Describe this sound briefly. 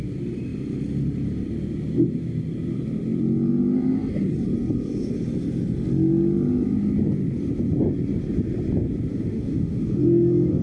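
CFMoto NK motorcycle engine running while riding at low speed, its pitch rising in short pulls several times as the throttle is opened.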